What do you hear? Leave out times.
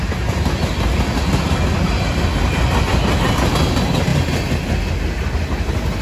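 Freight train cars rolling past, a loud, steady rumble of steel wheels on the rails.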